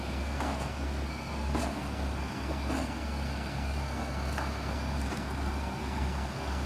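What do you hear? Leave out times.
Kobelco TLK 860 backhoe loader's diesel engine running steadily while the backhoe boom and bucket are worked, with a steady high whine over the engine.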